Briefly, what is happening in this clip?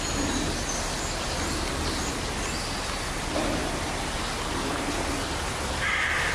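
Steady faint ambience in a large empty ruin, with a few faint high bird chirps.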